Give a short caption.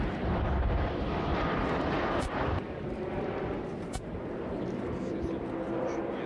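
Jet noise from a Sukhoi Superjet 100's twin SaM146 turbofans during a low display pass.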